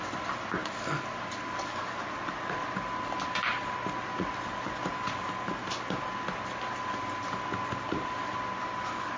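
Floured hands pressing and patting soft soda bread dough into a square metal baking pan: scattered soft taps and light knocks against the pan, with a brief rustle about three and a half seconds in. A faint steady high tone runs underneath.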